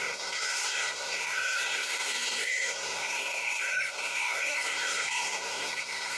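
Angle grinder grinding through the welds of a steel lawnmower deck's handle bracket, a steady grinding hiss with the motor's pitch dipping and recovering as the disc is pressed into the metal.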